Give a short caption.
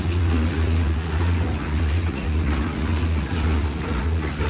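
Freight train of open-top hopper cars rolling past.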